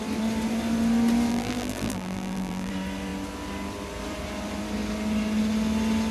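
BMW E30 318is rally car's four-cylinder engine, heard from inside the cabin, pulling hard on a straight. The revs climb, drop sharply with an upshift about one and a half seconds in, then climb steadily again.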